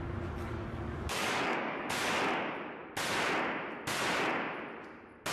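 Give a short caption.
Eight handgun shots.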